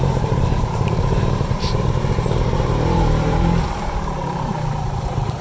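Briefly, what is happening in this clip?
Trials sidecar outfit's motorcycle engine running at low revs.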